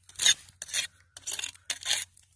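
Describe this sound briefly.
Gritty, debris-filled dump soil scraped away from around a half-buried glass beer bottle, about six short rasping scrapes.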